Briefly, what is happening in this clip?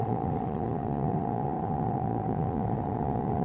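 A car driving at speed, with steady road and tyre rumble.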